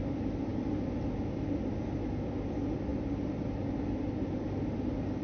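Steady low hum of background noise, even throughout, with no distinct events.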